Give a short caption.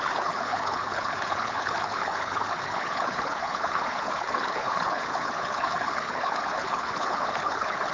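Small creek water spilling over a rock ledge into a shallow pool, a steady babble and trickle.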